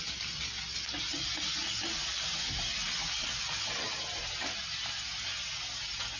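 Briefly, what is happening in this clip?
Minced onion and garlic sizzling in hot cooking oil in a steel wok, stirred with wooden chopsticks that click and scrape against the pan.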